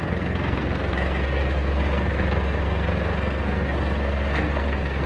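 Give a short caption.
Jeepney engine idling steadily while running on a temporary jumper-wire bypass of its broken ignition switch.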